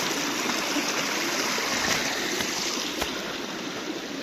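Steady rushing of running water, like a stream, easing slightly toward the end, with one faint tap about three seconds in.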